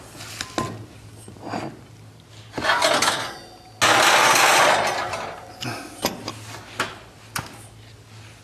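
Pan handling at a wall oven: light clicks and knocks, then about four seconds in a sudden loud rush of noise that fades over a second or so.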